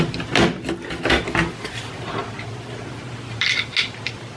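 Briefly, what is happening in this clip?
Irregular clicks and knocks of plastic plug-pack power adapters being handled, unplugged and pushed into a power board and set to a new voltage.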